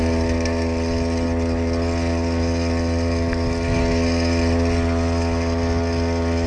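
The small engine of a motorized bicycle runs at a steady throttle with an even pitch, after revving up just before.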